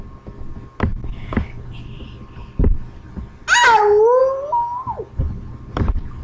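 A toddler's high-pitched squeal about three and a half seconds in: it starts as a shriek, slides down, then wavers and rises slightly before breaking off. A few sharp knocks and taps come before and after it.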